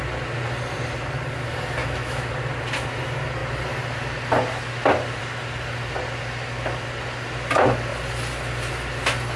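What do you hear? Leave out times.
Water heating in a lidded hammered-aluminium saucepan over a gas burner.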